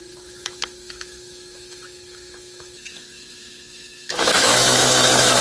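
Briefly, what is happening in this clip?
Electric motor and all-metal gear train of an American Flyer sawmill accessory by Lionel whirring as it runs.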